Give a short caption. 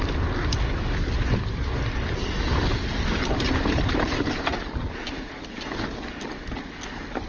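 Wind buffeting a chest-mounted action camera's microphone on a mountain bike at speed, with tyres on a dirt trail and the bike rattling and clattering over bumps.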